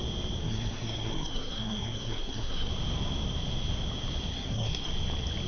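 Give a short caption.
A steady chorus of crickets trilling in one unbroken high tone, over a low rumble with a few faint scattered clicks.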